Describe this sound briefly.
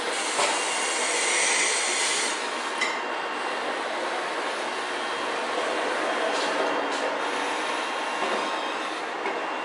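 A compressed-air vacuum lifter for gas cylinders hissing steadily.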